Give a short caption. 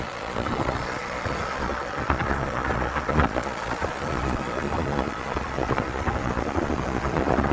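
Wind buffeting the microphone on a moving golf cart, over a steady rumble of tyres on the road.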